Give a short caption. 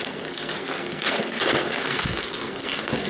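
White packaging wrap crinkling and crumpling in the hands as it is pulled off a parcel box, in irregular rustles and crackles.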